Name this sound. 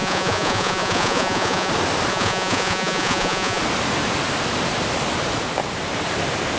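ambient noise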